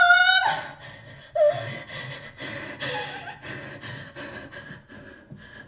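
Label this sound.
scream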